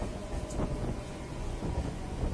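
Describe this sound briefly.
A MEMU electric multiple-unit train in motion: a steady low rumble with irregular knocks and clatter from the wheels and running gear, and wind buffeting the microphone.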